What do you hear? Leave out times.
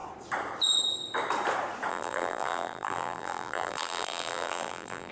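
Table tennis ball clicking in quick irregular runs off the table and rackets during rallies, with a few short high pings.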